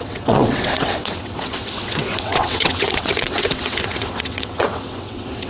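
A urethane bowling ball lands on the lane with a heavy thud about half a second in, rolls, and a couple of seconds later hits the pins in a clatter of many sharp knocks. A single knock follows near the end.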